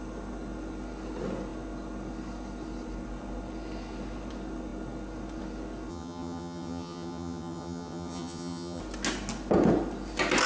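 A steady low hum fills the kitchen while flour is poured into a bread maker's metal pan. About nine and a half seconds in, the plastic flour tub is set down on the worktop with several sharp knocks and clatters.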